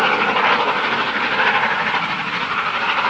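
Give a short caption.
LNER V2 2-6-2 steam locomotive No. 60800 Green Arrow, a three-cylinder engine, working a passenger train, its exhaust beating rapidly and steadily, mixed with the noise of the train running on the track.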